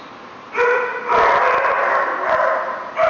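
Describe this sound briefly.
Dogs play-barking in quick, overlapping volleys.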